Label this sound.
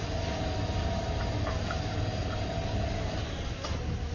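factory machinery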